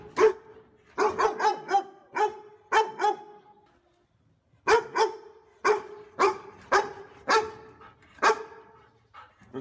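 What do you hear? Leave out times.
German Shepherd barking repeatedly, short barks at an even pitch coming in quick runs.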